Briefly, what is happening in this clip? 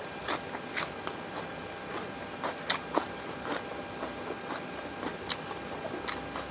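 Close-miked mouth sounds of someone eating fried tilapia with rice by hand.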